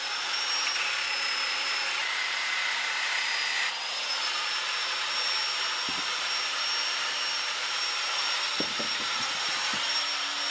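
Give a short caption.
Angle grinder with a sanding disc on a rubber backing pad, sanding the wooden staves of a small barrel. A steady high motor whine over the rasp of the abrasive on wood, the whine dipping and recovering in pitch.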